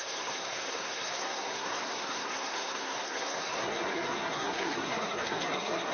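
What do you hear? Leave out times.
Niva SK-5 combine harvester running while harvesting wheat, a steady mechanical whine with a high squeal.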